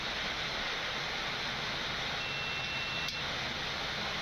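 Flight-deck noise of a Boeing 787 accelerating down the runway at takeoff thrust: a steady, loud rush of engine and airflow noise with rumble from the runway. A brief high beep sounds about halfway through.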